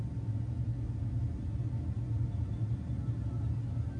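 2014 Dodge Durango engine idling steadily, a constant low hum, running up to temperature after a thermostat replacement and coolant refill.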